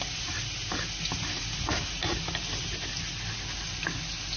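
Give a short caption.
Minced garlic sizzling in hot olive oil in a frying pan, a steady hiss that starts abruptly as the garlic goes into the oil, with a few sharp clicks scattered through it.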